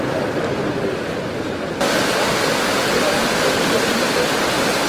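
Water rushing and churning out of the outflow of a working paddle-wheel steam pumping station, pouring past the raised flap gates. A steady rush that turns louder and brighter at a cut about two seconds in.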